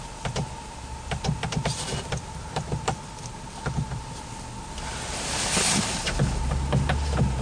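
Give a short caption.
Scattered clicks, taps and soft knocks of plastic car interior trim at the overhead console being handled, with brief rustles, over a faint steady high tone.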